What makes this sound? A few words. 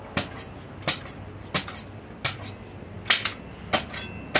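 spade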